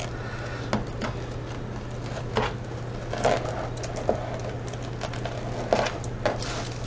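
Deco mesh rustling and crinkling in the hands as it is rolled and worked onto a wreath frame: a few short, scratchy rustles over a steady low hum.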